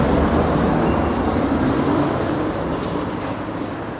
berlin nikolassee, station
recorded nov 14th, 2008.